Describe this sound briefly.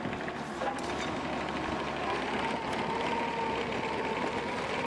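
Kubota KX71-3 mini excavator travelling on gravel: its three-cylinder diesel runs steadily under a steady whine, and the rubber tracks crunch and crackle over the stones.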